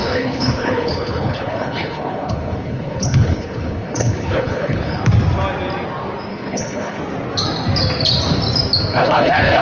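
Basketball bouncing on a hardwood gym floor a few separate times, with short high sneaker squeaks, in a large echoing hall with crowd chatter behind. The squeaks grow busier near the end as play starts up again.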